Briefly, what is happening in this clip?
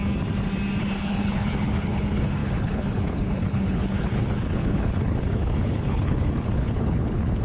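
IAME KA100 100cc two-stroke kart engine at racing speed. Its revs climb and fall several times as the kart accelerates and slows.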